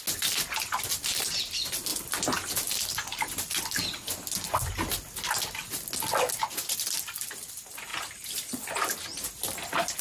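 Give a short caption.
Wet cement-and-sand slurry being flung by hand onto a brick wall as a chapisco spatter coat: a long run of short, irregular wet splats against the bricks.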